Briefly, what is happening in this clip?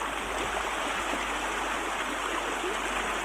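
Shallow stream of clear water running over a rocky, pebbly bed: a steady rush of water.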